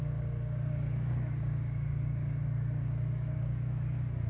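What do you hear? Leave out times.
ATV engine running under way along a dirt trail. It starts with slow separate pulses.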